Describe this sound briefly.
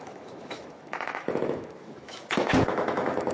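Gunfire in a firefight: rapid bursts of automatic fire mixed with single loud cracks that echo.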